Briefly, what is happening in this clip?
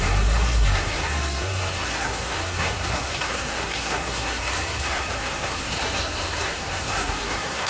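Rain falling steadily, with many small drop ticks over an even hiss.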